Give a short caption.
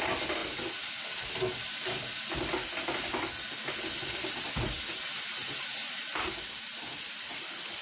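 Kitchen sink tap running steadily, with occasional knocks and clatter of things being handled over the water.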